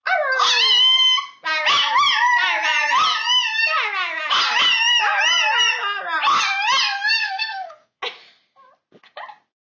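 Chihuahua howling: a long, high-pitched, wavering howl in several breaths for about eight seconds, trailing off into a few short, faint yips and whimpers.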